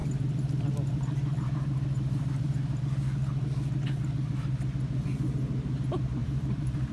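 Steady low motor hum, like an engine idling, with a few faint short squeaks.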